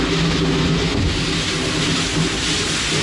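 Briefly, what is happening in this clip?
Flake ice pouring down a flexible hose into a boat's fish hold: a steady hiss and patter of ice, over a steady mechanical hum.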